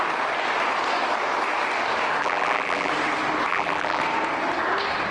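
Crowd of wedding guests applauding steadily, dense even clapping throughout.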